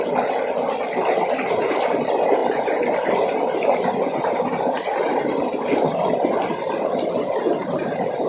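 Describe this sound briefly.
Water cascading over rocks: a steady, even rushing with no pauses or changes.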